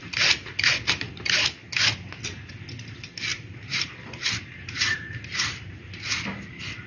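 Fresh bamboo shoot being shaved with a handheld slicer, short crisp scraping strokes at about two a second.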